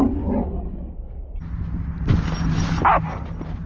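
Dog barking: one loud bark right at the start and a shorter, higher bark about three seconds in.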